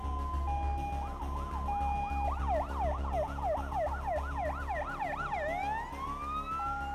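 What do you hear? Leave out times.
Several emergency-vehicle sirens sounding at once.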